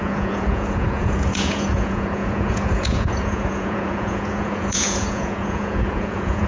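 Steel nail nippers snipping a thick fungal toenail: sharp, isolated clicks, the loudest about one and a half seconds in and about four and a half seconds in, with a couple of fainter snips between, over a steady low hum.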